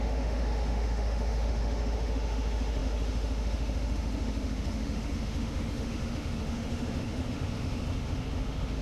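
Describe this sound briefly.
Diesel train engine running with a deep low rumble.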